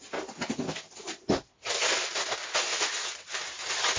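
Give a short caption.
Parts packaging being handled: a cardboard box flapped open with small knocks and rustles.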